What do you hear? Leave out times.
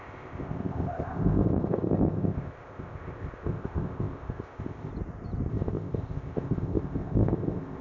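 Twin-engine jet airliner's engines at takeoff power during the takeoff roll.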